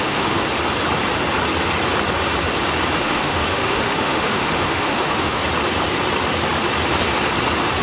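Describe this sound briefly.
Mountain stream rushing and splashing over rocks in a small rapid, a steady full rush of water.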